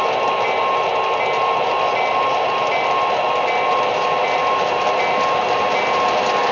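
O-gauge three-rail model freight cars rolling steadily along the track: a continuous rolling rumble with a steady high whine and faint regular clicking from the wheels.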